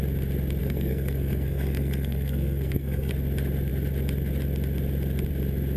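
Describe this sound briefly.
John Deere Gator 855D's three-cylinder diesel engine running steadily as the vehicle drives.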